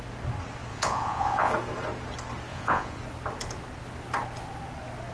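Irregular light clicks and taps of a small hand tool working inside a turbo diverter valve's body while it is being taken apart, about six in all, the loudest about two and a half seconds in.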